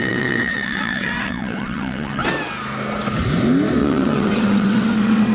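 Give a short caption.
Police car sirens wailing over car and motorcycle engines in a movie chase sequence, mixed with a film score.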